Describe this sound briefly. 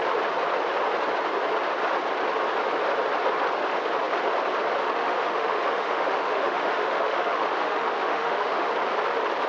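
Small waterfall pouring steadily over rock into a pool: an even, unbroken rush of falling water.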